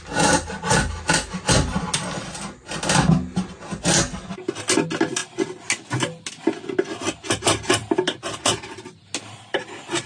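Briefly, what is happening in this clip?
A wood chisel, pushed by hand, paring the front lip off a wooden shelf board: irregular short scraping strokes with sharp clicks as the wood splits away.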